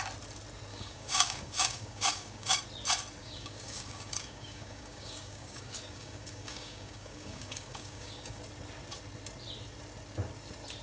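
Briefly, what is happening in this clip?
Metal spoon stirring chopped almonds frying in an aluminium pan.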